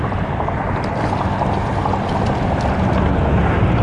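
Steady wind noise buffeting the microphone, a low rumbling rush with the sea faintly beneath it.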